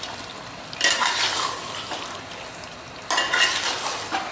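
Flat metal spatula stirring and scraping thick mutton curry masala in a metal pot while it sizzles on the stove. Two sharp strokes come about a second in and past three seconds in, each trailing off into the sizzle. The meat is at the bhuna stage, frying down in its masala until well browned.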